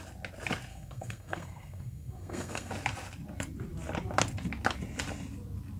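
A plastic snack packet crinkling and crackling in the hands as it is tipped and shaken over a cup, in faint, irregular crackles.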